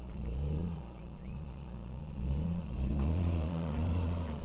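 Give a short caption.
Nissan 4x4 double-cab pickup's engine revving up and down as it drives through a muddy water-filled rut.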